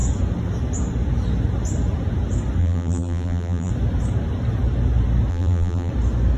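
Wind rumbling on the microphone, with short, high, falling chirps repeating about every half second over the first few seconds, then growing fainter.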